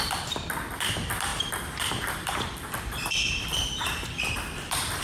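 Table tennis rally: the ball clicking sharply off the rackets and bouncing on the table in a quick, steady rhythm as forehand loops are traded against returns, the loudest hit a little under three seconds in.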